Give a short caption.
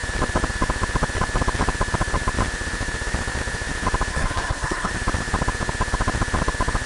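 Steady static hiss with a fine, continuous crackle and a faint high whine: electrical noise in the recording, with no other sound over it.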